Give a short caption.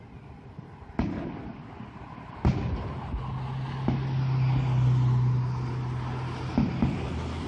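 Aerial fireworks shells bursting overhead.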